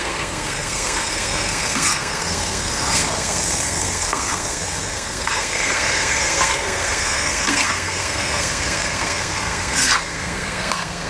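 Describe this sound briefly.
A spoon stirring boiled white peas and potatoes into hot masala in a pan, the mixture sizzling steadily.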